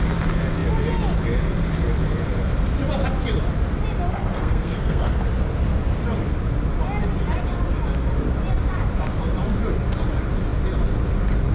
Outside the station, Footsteps